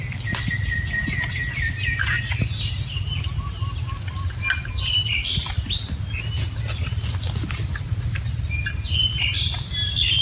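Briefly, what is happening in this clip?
Outdoor ambience: a steady, high-pitched insect drone, with scattered short bird chirps and a low rumble underneath.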